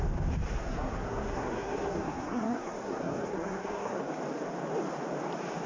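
Wind buffeting the microphone of a camera on a moving fat bike, over a steady hiss of fat tyres rolling on packed snow. The heavy low wind rumble drops away about one and a half seconds in, leaving the even rolling hiss.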